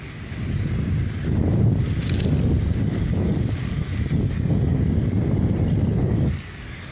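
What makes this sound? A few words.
wind noise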